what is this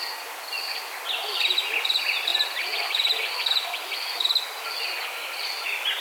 At 04 am with mkh20 on parabola and 2xmkh60 ortf, rana perezi, luscinia megarhincos and crickets.